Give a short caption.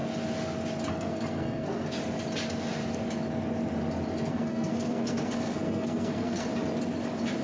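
Steady machine hum of kitchen equipment, holding two constant tones, with a few faint light clicks or taps.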